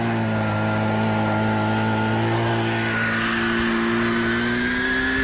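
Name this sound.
leaf vacuum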